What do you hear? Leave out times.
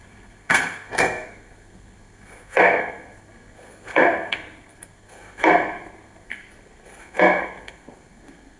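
Chef's knife slicing a tomato into rounds, knocking on the cutting board as each slice goes through.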